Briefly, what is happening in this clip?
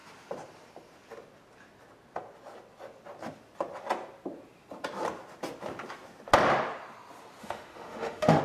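Plastic retaining clips of a 2007 Toyota Corolla's interior door trim panel snapping loose one after another as the panel is pried away from the metal door.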